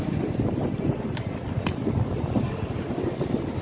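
Wind buffeting the microphone of a camera carried on a moving bicycle: a steady low rumble. About one and a half seconds in come two short clicks close together.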